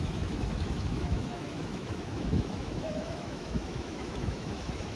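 City street ambience: a steady wash of noise with faint voices now and then.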